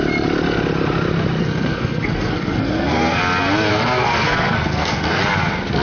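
Trials motorcycle engine revving hard, its pitch swinging up and down as the bike works up a steep rock climb. There is a sharp click about five seconds in.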